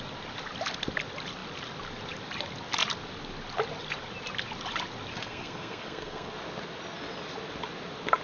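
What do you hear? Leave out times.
A river running steadily, with scattered light clicks and knocks over it.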